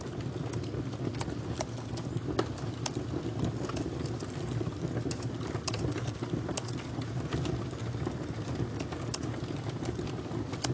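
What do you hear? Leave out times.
Typing on a laptop keyboard: quick, irregular key clicks, with a steady low hum beneath.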